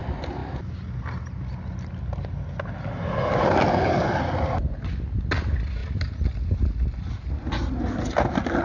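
Skateboard wheels rolling on concrete, a steady rumble that swells about three and a half seconds in and ends in a sharp clack of the board. Several more clacks come near the end.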